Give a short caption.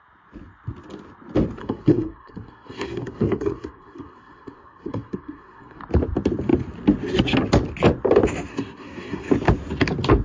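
A cardboard toy box with a clear plastic window being handled and turned over.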